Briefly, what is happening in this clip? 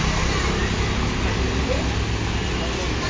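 Low, steady rumble of a car's engine running close by, easing off slightly, with faint voices in the background.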